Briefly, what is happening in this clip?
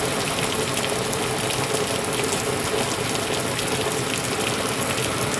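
Heavy rain pouring down steadily on leaves and pavement, a dense even hiss.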